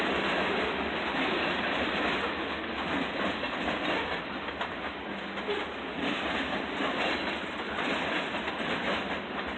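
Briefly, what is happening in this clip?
Freight cars of a Norfolk Southern freight train rolling past: a steady rumble and rattle of steel wheels on rail, with clickety-clack as the wheels cross rail joints.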